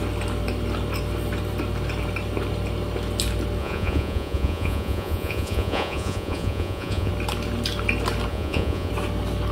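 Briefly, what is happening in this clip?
A person chewing a mouthful of burger with the mouth closed, with scattered short clicks, over a steady low hum.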